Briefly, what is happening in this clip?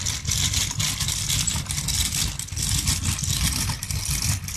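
Plastic Lego Technic linkages and gears of a galloping-horse model clattering as its legs cycle: a steady stream of small clicks.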